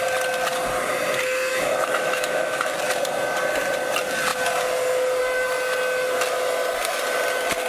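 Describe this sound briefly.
Comfyer 22.2V cordless vacuum's motor running with a steady whine and rush of air.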